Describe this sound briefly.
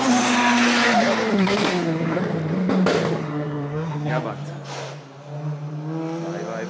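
Race car engine running hard through the gears, its pitch gliding up and stepping with each shift.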